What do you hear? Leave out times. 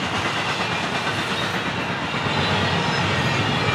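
Double-stack container train of well cars rolling past at close range: a steady rumble of steel wheels on the rails.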